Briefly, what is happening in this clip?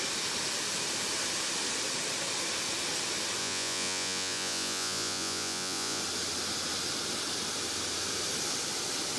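Waterfall pouring down a rock face into a pond: a steady, even rush of falling water.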